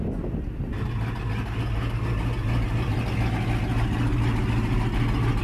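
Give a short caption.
Truck engines running at a steady idle, a constant low drone with no revving.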